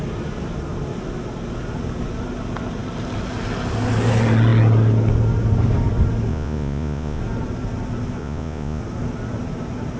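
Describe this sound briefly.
Steady riding noise from an e-bike on a beach.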